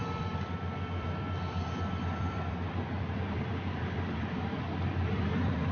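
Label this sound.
combine harvester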